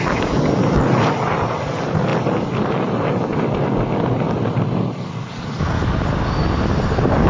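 Wind rushing over the microphone of a moving motorcycle, with engine and road noise underneath; the noise eases for a moment about five seconds in.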